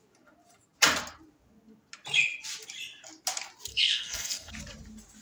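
Budgerigars chirping in an aviary, with a sharp knock about half a second in and another near the middle.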